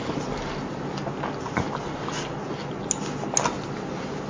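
Soft close-up chewing of a mouthful of watermelon, with a few faint, scattered wet clicks.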